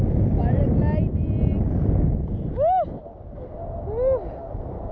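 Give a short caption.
Steady rush of wind buffeting the action camera's microphone as the tandem paraglider flies.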